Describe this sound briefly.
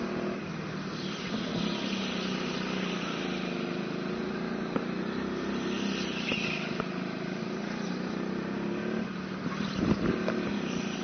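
Go-kart engine running, heard on board while lapping, its pitch rising and falling with the throttle.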